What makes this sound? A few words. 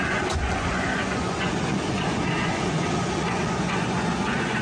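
blower fan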